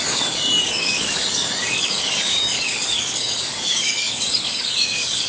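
A large flock of birds calling together from a tree: a loud, dense chorus of many overlapping squeaky chirps and whistles.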